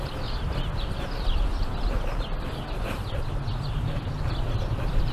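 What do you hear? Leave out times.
Birds chirping and singing throughout, many short chirps over a low, uneven rumble of wind on the microphone.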